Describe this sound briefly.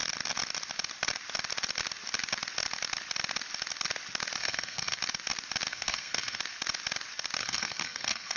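Crackling ground fireworks fountain.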